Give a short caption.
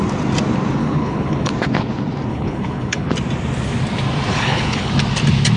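Car driving, heard from inside the cabin: a low rumble of engine and road noise with a few light clicks and rattles.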